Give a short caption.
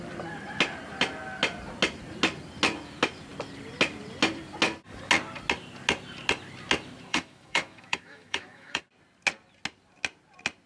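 A thin stick beating raw cotton against the inside of a large woven bamboo basket, to pull it apart, fluff it up and clean out impurities.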